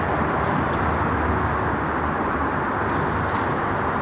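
Steady background noise with a low hum and one faint click about a second in.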